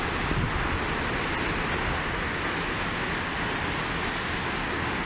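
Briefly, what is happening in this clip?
Ocean surf breaking and washing over rocks at the foot of sea cliffs: a steady rushing wash.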